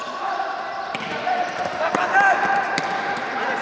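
A futsal ball being kicked and struck on a sports hall floor, several sharp knocks a second or so apart, under the shouts of players and spectators echoing in the hall.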